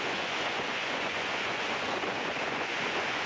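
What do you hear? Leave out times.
Steady rush of wind over a wing-mounted camera on a BVM F9F-6 Cougar model jet in flight, blended with the jet's turbine.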